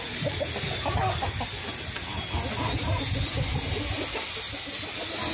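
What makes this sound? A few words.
poultry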